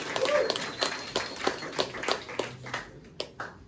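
Small audience clapping, the individual claps thinning out and dying away about three and a half seconds in.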